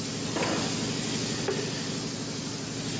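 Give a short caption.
Steady hissing noise over a low, even machine hum.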